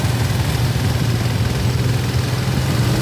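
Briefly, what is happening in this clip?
Cars and motorcycles passing at slow speed in a convoy, their engines making a steady low hum. A few short sharp sounds stand out.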